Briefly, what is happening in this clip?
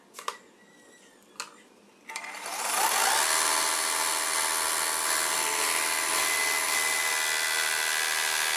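A few light clicks.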